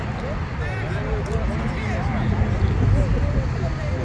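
Indistinct voices of players and spectators talking at a distance over a steady low rumble.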